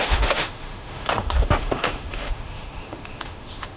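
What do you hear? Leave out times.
Stiff-bristled tire brush scrubbing a wet, soapy car tire in quick back-and-forth strokes.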